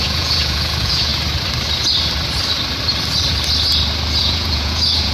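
2014 Audi Q5's engine idling steadily, with short high chirps from birds repeating over it.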